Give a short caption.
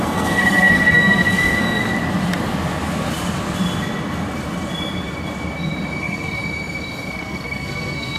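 A street tram rolls past close by, a swelling rumble with its steel wheels squealing on the rails in short high tones.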